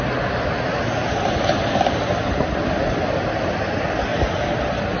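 Steady roar of dense freeway traffic: tyres and engines of heavy trucks and cars passing on several lanes below. A brief high squeal comes about five seconds in.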